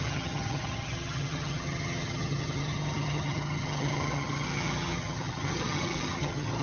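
Motorcycle engine running steadily at cruising speed, heard from the rider's helmet with wind noise over it; the engine note changes briefly about four and a half to five and a half seconds in.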